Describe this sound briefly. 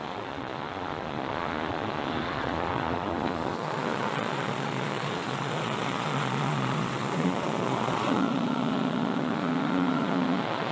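Heavy diesel trucks driving past one after another: engine drone and tyre roar, the engine note stepping up and down in pitch.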